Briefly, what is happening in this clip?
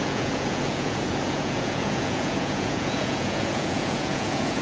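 Steady room noise of a large, nearly empty shopping-mall atrium: an even hiss with a faint low hum underneath.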